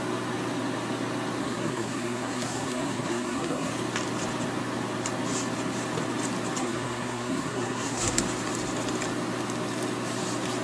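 Steady low electrical or mechanical hum with hiss, from an appliance or from the recording's own room noise, with a few faint light taps and scratches scattered through it.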